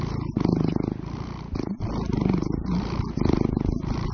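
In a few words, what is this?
cat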